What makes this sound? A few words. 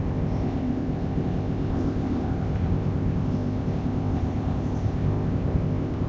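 train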